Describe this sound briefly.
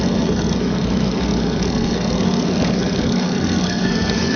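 Fishing boat's motor running steadily with a low hum, under an even hiss.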